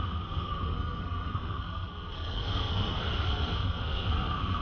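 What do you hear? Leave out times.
Wind rushing over the microphone in flight under a soaring paraglider wing.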